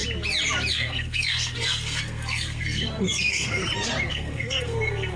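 Parrots in an aviary chattering: many short, high, falling chirps and squawks overlapping all the while, over a steady low rumble.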